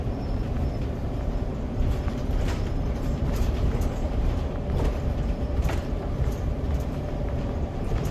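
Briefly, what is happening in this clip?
Scania DC9 9.0-litre diesel of a Scania N94UD double-decker bus, heard from inside the saloon.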